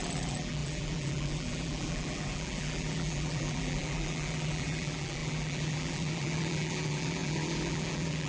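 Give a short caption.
Steady low engine hum with road and tyre noise, heard from inside the cabin of a car being towed behind a motorcycle cart.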